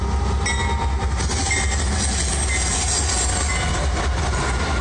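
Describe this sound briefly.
Several diesel-electric freight locomotives on a CSX hopper train passing close.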